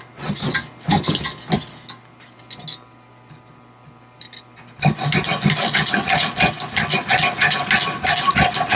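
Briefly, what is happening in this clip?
Saw teeth on the edge of a steel folding camping shovel rasping back and forth through softwood construction lumber in quick short strokes.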